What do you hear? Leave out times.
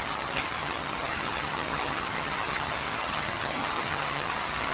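Steady rain falling on a wet, puddled walkway and foliage, with scattered single drops ticking.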